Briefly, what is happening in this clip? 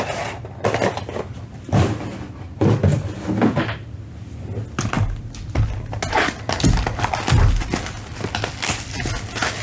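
Foil trading-card packs and shrink-wrapped cardboard card boxes handled on a table: irregular crinkling, rustling and light taps.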